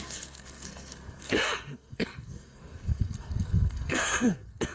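A person coughing in two short fits, each a harsh cough followed by a shorter one.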